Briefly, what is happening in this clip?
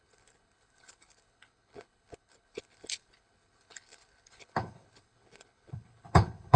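Pestle pounding in a stone mortar.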